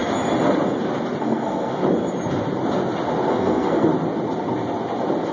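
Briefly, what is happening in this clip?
Steady mechanical noise from a log-unloading crane and its machinery as the crane lowers its grapple toward a loaded log truck.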